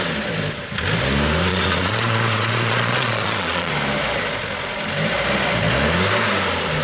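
An engine speeds up about a second in, holds its pitch, and slows back down. It then speeds up and slows down a second time near the end.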